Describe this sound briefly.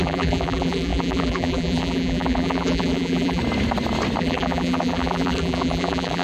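Car engine and road noise heard from inside the moving car on a wet road, a steady hum whose pitch creeps slowly upward as it goes.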